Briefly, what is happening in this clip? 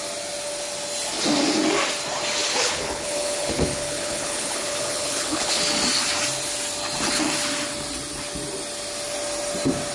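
Electric balloon inflator pump running steadily: a motor hum with rushing air as latex balloons are blown up on its nozzle. A few sharp knocks sound over it.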